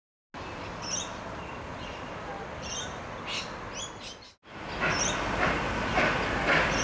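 Birds chirping over a steady background hiss for a few seconds. After a brief break about four and a half seconds in, a Victorian Railways J class steam locomotive is heard working a train, with about two exhaust beats a second growing louder.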